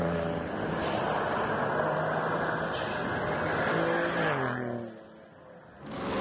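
Ford F-150 Raptor pickups accelerating hard. First an engine note revs up and down. Then a truck spraying gravel makes a loud rush of engine and tyres, and its engine note drops in pitch and fades as it pulls away. Near the end another engine starts revving loudly with a rising note.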